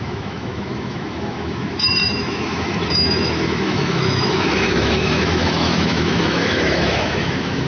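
Bicycle bells ringing twice, about one and a half and three seconds in, with a bright metallic ring. Between the rings and the middle, street traffic swells and fades as motorbikes pass.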